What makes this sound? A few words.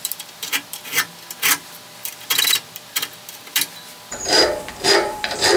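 file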